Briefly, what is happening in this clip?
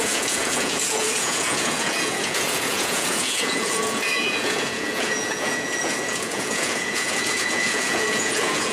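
Empty railroad flatcars rolling past close by.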